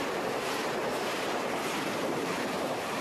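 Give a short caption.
Taiwan Railway push-pull Tze-Chiang express, twelve stainless coaches between two E1000 electric locomotives, passing through the station at speed without stopping.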